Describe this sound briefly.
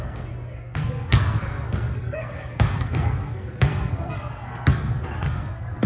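Basketballs bouncing on a hardwood gym floor.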